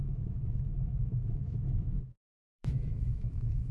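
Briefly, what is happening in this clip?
Steady low rumble of a car driving on an unpaved dirt road, heard from inside the cabin.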